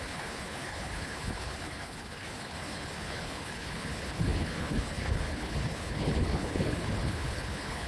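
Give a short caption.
Heavy rain pouring down in a dense steady hiss, with thunder rumbling low several times.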